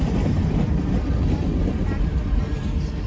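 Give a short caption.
Freight train cars rolling past on the rails.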